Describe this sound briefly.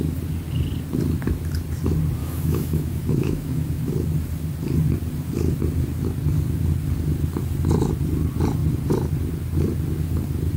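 Domestic cat purring softly and steadily while being stroked, with a few faint rustles and ticks.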